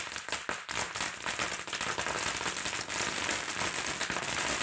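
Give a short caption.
Crackling conic firework fountain burning.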